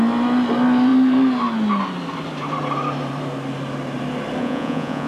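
A gymkhana hatchback's engine running hard, revs climbing slightly and then falling about two seconds in as it slows for a turn, with brief tyre squeal. The engine then holds a lower, steady note.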